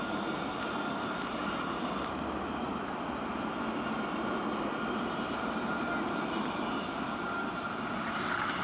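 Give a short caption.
Alstom Citadis tram rolling past on its rails: a steady rumble.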